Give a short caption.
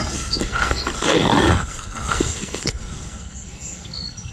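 Close rustling and light knocks of hands and clothing handling fishing line against a chest-mounted camera, over a low wind rumble. A small bird chirps in quick high runs a few times.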